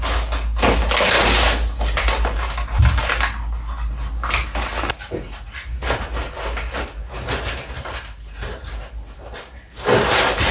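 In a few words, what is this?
wrapping paper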